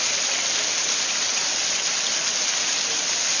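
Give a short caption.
Water from a tiered stone fountain pouring off the rim of its bowl in a continuous curtain and splashing into the basin below: a loud, steady, bright rush with no break.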